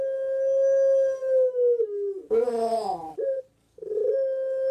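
Puter pelung dove (Streptopelia risoria) singing its long drawn-out coo: a steady held note of about two seconds that drops in pitch at its end, then a short falling burst about two and a half seconds in, and a second long held note starting near the end.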